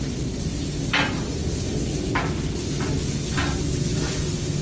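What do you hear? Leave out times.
Butter sizzling and foaming on a hot steel flat-top griddle, with scattered sharp pops and crackles.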